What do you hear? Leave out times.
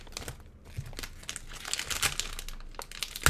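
Plastic trading-card pack wrappers crinkling and being torn open, in irregular bursts of crackly rustling as packs are opened and handled.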